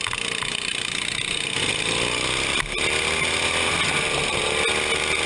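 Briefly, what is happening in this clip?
Riding lawn mower engine in a derby, heard from on board, running hard with its pitch rising and falling over and over as the throttle is worked.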